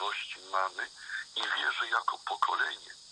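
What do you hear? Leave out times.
Only speech: a voice talking with a few short pauses, with the thin, narrow-band sound of a radio broadcast or phone line.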